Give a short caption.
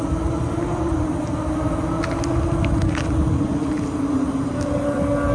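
Ford Crown Victoria Police Interceptor's 4.6-litre V8 idling steadily, a low rumble with a faint pitched hum.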